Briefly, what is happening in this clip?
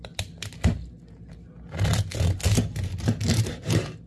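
A knife sawing through the crackling skin and meat of a roast pork knuckle on a cutting board.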